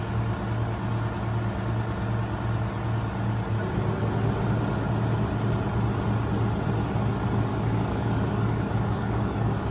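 Heavy truck's diesel engine running at a steady speed, its note shifting and growing a little louder about three and a half seconds in.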